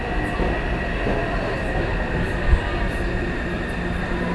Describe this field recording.
On the platform waiting for the train, Binaural recordings, Sony PCM D50 + Soundman OKM II